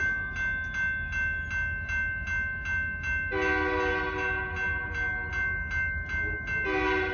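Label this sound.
train horn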